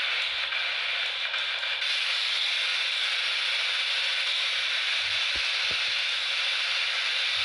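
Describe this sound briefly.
Ghost-hunting spirit box sweeping through radio stations.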